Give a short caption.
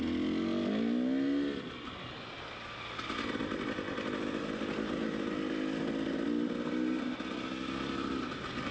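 Dirt bike engine under way on a trail.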